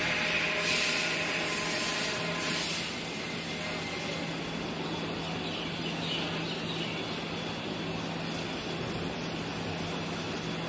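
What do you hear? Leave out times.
Steady machinery noise from laser welding and cladding equipment: a constant low hum over an even hiss.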